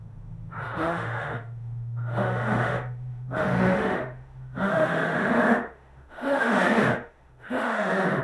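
A person groaning through heavy, forceful breaths: six long pushes in a row, about a second apart.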